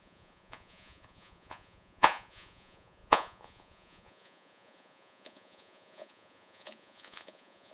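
Plastic DVD keep case being closed: two sharp clicks about a second apart as it snaps shut. Then light ticks and rustling as the cases are handled and set down on cloth.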